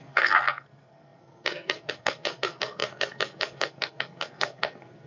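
A hand tool tapping rapidly and evenly, about six knocks a second for some three seconds, on the carbon-clogged exhaust filter of an inverter generator, knocking the carbon loose during cleaning. A short loud scrape comes about half a second in.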